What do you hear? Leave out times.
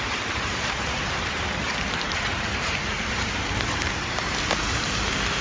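Small hail pelting wet street pavement: a steady, dense hiss with a few sharp ticks.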